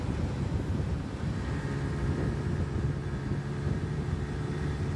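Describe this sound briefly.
Yamaha R15 motorcycle's single-cylinder four-stroke engine running at road speed over a dense rushing noise, its note shifting up and down a few times as the throttle changes.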